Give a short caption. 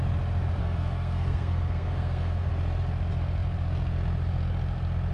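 Diesel tractor engine running steadily under load, a low drone that holds one pitch throughout.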